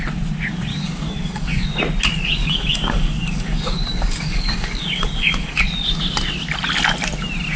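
Birds chirping: many short, high calls that bend and fall in pitch, repeating throughout, with a few faint clicks over a faint steady low hum.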